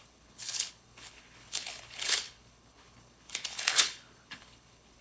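Thin Bible pages being leafed through by hand: a series of about five soft papery swishes and rustles with pauses between them, as the reader looks for a passage.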